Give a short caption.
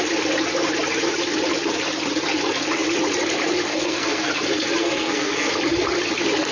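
Steady running, trickling water, an even wash of noise without a break.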